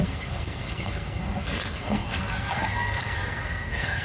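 A thin, high, steady animal call held for about a second and a half in the second half, with a few short clicks before it.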